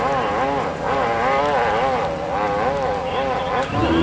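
Hillclimb motorcycle engine revving hard on the climb, its pitch rising and falling quickly about three times a second. Near the end a louder, steady engine note takes over.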